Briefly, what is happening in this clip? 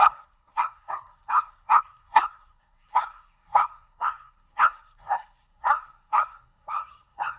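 Squeaky toy ball squeezed over and over in a dog's jaws.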